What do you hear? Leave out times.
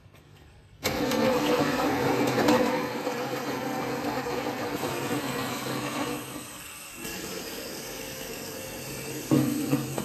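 Automatic metal paint-pail line running: a steady mechanical hum with a hiss of air and conveyor noise.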